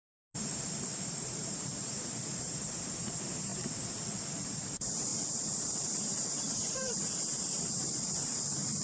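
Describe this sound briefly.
Insects droning steadily, a continuous high buzz with no break in its rhythm.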